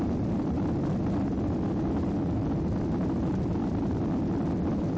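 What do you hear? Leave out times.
Boeing 737-800 on its take-off roll heard from inside the passenger cabin: its CFM56-7B engines running at take-off thrust, a loud, steady, deep rumble with a rushing hiss over it.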